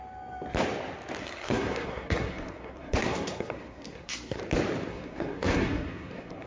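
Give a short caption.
Fireworks and firecrackers going off: sharp bangs at irregular intervals throughout, often several in quick succession.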